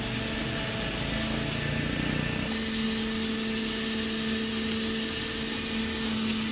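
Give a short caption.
A steady motor hum with a low rumble underneath.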